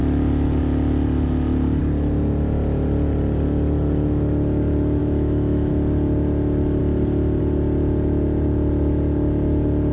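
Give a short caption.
Small motorboat's engine running under way.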